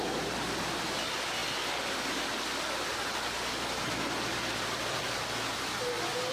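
Steady, even rushing noise with no clear events in it. Near the end comes a brief, faint pitched call or voice.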